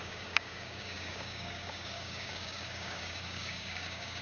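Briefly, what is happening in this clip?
Trackmaster motorized toy trains running on plastic track: a steady small-motor and gear whirr, with scattered sharp clicks.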